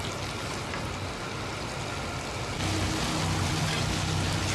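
Chicken and onion pieces sizzling faintly in a wok, simmering in oyster sauce and a little water, with light clicks of a silicone spatula stirring. About three seconds in, the sizzle gets louder and a low steady hum joins it.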